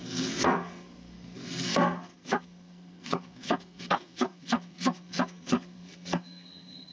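Kitchen knife slicing a peeled nagaimo (Chinese yam) on a wooden cutting board. First come two slow cuts, each drawn through the yam and ending in a knock on the board. Then comes a quick run of about ten slices, a little under three a second.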